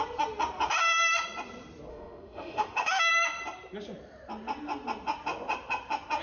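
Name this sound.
chicken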